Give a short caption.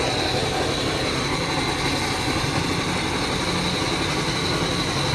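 Steady hissing rush of water splashing and draining, with a low engine hum underneath.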